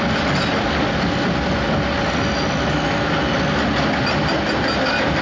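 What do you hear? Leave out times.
Heavy diesel earthmoving machinery running steadily, a constant engine drone with a steady whine over it.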